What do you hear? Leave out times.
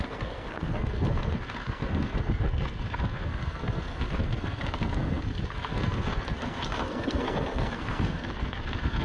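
Wind buffeting the microphone while a mountain bike rolls over a rocky dirt trail, its tyres crunching on loose stones and the frame rattling over bumps, with constant small knocks throughout.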